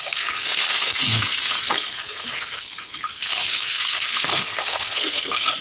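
Water trickling and splashing in a shallow river pool that has almost stopped flowing.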